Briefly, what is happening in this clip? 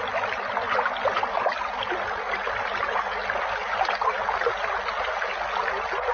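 A stream babbling and gurgling steadily, with small scattered plinks of water throughout.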